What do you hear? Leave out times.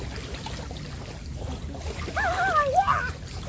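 Children's voices calling and chattering on and off as they climb, over a steady low outdoor rumble of wind and water.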